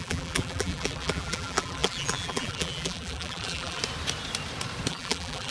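Kitchen knife tapping into a hard green mango held in the hand, chopping a series of shallow cuts into the flesh to shred it: a run of sharp clicks, about four a second.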